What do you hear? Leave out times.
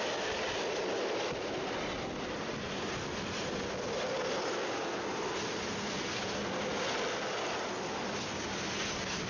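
Long freight train of pressurised tank wagons passing close by, its wheels clattering over the rail joints.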